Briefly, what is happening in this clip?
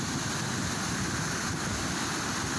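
Muddy floodwater rushing and churning along a concrete-lined canal and tumbling over a concrete drop: a loud, steady rush of water.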